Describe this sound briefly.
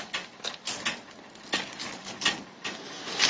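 Handling noise from a handheld camera: irregular clicks, light scrapes and rustles, with no engine running.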